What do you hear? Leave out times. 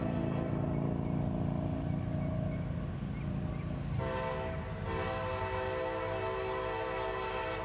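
Diesel freight locomotive's air horn, led by a CSX ST70AH, sounding the grade-crossing signal.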